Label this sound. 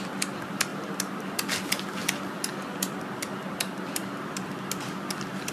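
clicks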